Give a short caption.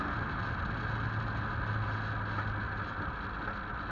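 The 1927 Bentley "Old Mother Gun" racing car's engine running under load as the car drives.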